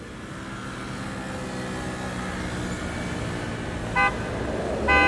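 Road traffic fading in, a steady hum of engines, with two vehicle horn honks: a short one about four seconds in and a longer, louder one near the end.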